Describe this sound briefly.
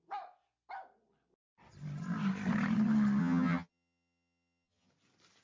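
A string of different animals' calls cut one after another.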